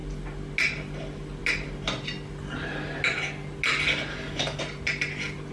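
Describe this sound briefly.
Kitchen knife tapping and scraping on a ceramic plate as raw beef is cut into cubes.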